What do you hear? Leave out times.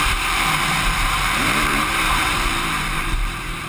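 Motocross dirt bike engine revving hard, its pitch rising and falling over and over as the rider works the throttle and gears.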